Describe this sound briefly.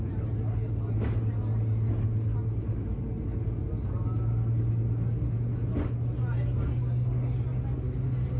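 Heritage street tram running along its track, heard from the driver's cab: a loud, steady low hum that shifts slightly in pitch a few times, with scattered clicks and knocks. Voices talk in the background.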